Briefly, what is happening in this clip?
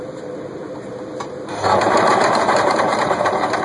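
Janome Super Automatic 348 electric sewing machine stitching through folded layers of fabric.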